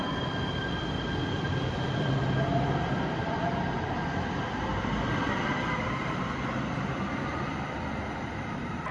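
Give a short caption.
LA Metro Kinkisharyo P3010 light rail train pulling out of an underground station: a steady rumble under high whining tones that rise in pitch as it gathers speed past the platform.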